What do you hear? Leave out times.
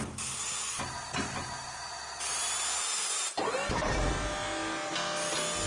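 Designed effects for powered armour assembling around a body.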